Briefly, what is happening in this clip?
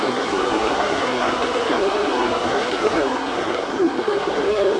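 Ampex AVR-1 two-inch quadruplex videotape machine running with a steady whooshing rush of machine noise.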